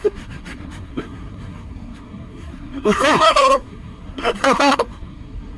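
Wind rushing over the camera microphone with a motor scooter's engine running underneath while riding, broken by two loud bursts of short calls, one about three seconds in and another about a second later.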